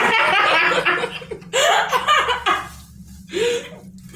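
A girl and a woman laughing hard together. There is a long loud burst of laughter at the start, a second burst about two seconds in, and a short one near the end.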